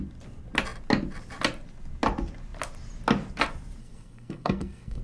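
Irregular light knocks and clicks, about ten of them, as a screw gun's steel nut driver is set onto the washer-head screws and knocks against the metal flange of the pipe boot.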